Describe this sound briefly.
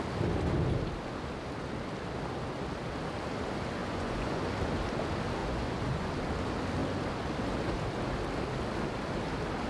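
Steady rushing of a rocky mountain creek.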